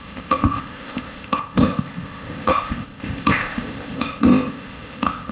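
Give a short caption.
Wooden rolling pin rolling out cookie-like dough on parchment paper over a wooden board.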